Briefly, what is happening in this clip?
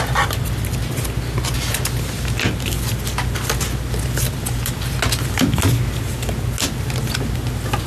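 Stiff chromium trading cards being handled and slid one by one off a stack, giving scattered sharp clicks and snaps at irregular intervals, over a low steady hum.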